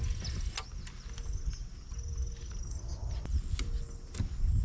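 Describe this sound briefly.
Scattered sharp clicks and knocks, about ten of them and irregularly spaced, over a low, uneven rumble.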